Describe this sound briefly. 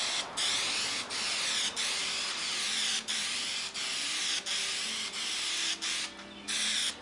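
Aerosol can of 3M Hi-Strength 90 spray contact adhesive hissing as a coat is sprayed on in sweeping passes.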